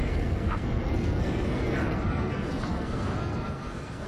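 Fighter jet in flight as heard from the cockpit in a film soundtrack: a loud, steady roar of engine and rushing air, easing slightly near the end.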